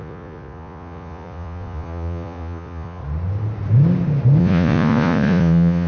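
2010 Chevrolet Camaro with an MBRP prototype exhaust, its engine note low and steady at first, then two quick revs about four seconds in as the car accelerates toward the listener. The exhaust is loudest near the end.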